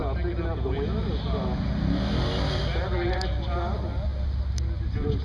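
Low, steady rumble of cars idling in a drag strip's staging lanes, under voices talking.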